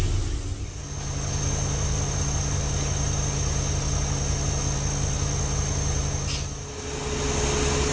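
Volvo B8RLE city bus's rear-mounted six-cylinder diesel engine running, heard inside the passenger cabin as a steady low drone. The sound dips briefly twice, and after the second dip a steady higher hum joins it.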